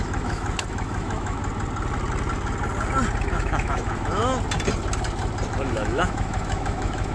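Old tractor engine running steadily while the tractor drives slowly along, its firing heard as a rapid, even low pulse.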